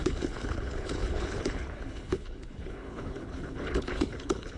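Off-road electric scooter rattling and clattering over rough, rocky, sandy ground, with irregular knocks over a steady low rumble.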